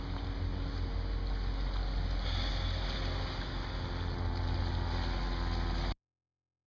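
Wind rumbling on the microphone over water washing against a rocky shore, a steady outdoor noise that cuts off abruptly about six seconds in, leaving silence.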